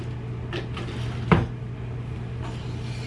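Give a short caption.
A few brief hairbrush strokes through a child's short hair.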